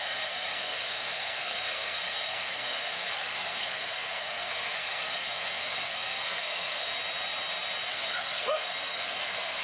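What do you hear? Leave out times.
Handheld hair dryer running steadily: a constant rush of blown air with a high, even motor whine.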